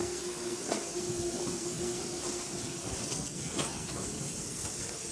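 Norfolk & Western 611, a J class 4-8-4 steam locomotive, under steam: a steady hiss with a constant hum that fades about two and a half seconds in, and a few light clicks in the second half.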